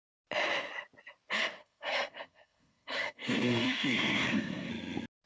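A string of short, breathy vocal sounds, then a longer breathy vocal sound that wavers in pitch, starting about three seconds in and lasting nearly two seconds.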